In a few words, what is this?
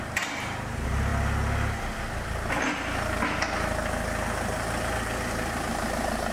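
car engine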